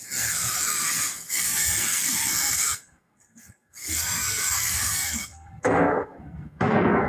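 Aerosol can of red dye penetrant spraying onto a metal test piece: a steady hiss for about three seconds, then a second burst of about a second and a half, applying penetrant for liquid penetrant testing. Two short, louder sounds follow near the end.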